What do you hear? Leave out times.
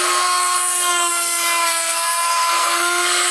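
Handheld rotary tool mounted on a homemade copy milling machine, running with a steady high whine while its bit mills a turning wooden lure blank.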